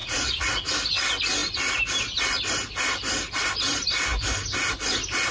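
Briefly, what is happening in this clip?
Kundalini yoga breath of fire.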